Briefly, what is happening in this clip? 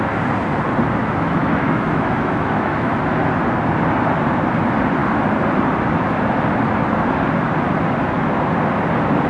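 Steady distant drone of aircraft: a faint low hum over an even outdoor rush of noise.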